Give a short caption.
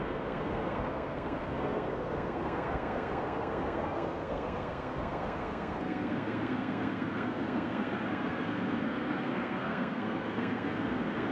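Boeing 777-300 jet engines running loud through a landing and rollout, a dense rumble heavy at the low end.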